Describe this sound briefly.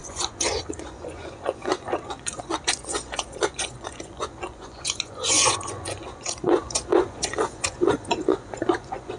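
Close-up chewing and crunching of a meal eaten by hand: raw green vegetables, spicy squid and rice, with irregular sharp crunches and wet mouth sounds.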